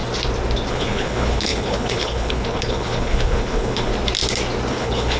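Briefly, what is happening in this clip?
Paper towel crinkling and rubbing as a spinning reel's drag end cap is wiped clean of grease, heard as a string of short, irregular crackles.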